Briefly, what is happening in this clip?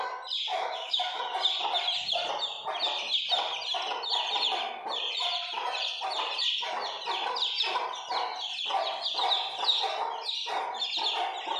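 A cage full of Aseel chicks peeping nonstop, many short high calls overlapping in a constant chorus.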